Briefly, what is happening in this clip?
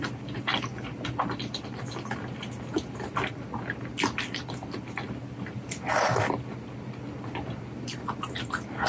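Close-miked chewing and wet mouth and lip smacks of a person eating curry and rice by hand, irregular clicks with a few louder smacks.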